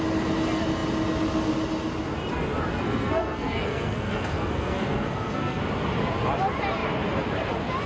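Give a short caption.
Jet airliner engines at high power during takeoff, a steady roar throughout.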